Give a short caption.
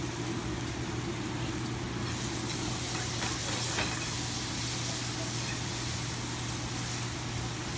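Stir-fried ramen noodles, chicken and vegetables sizzling in a hot pan on a gas burner as they are turned and tossed with metal tongs.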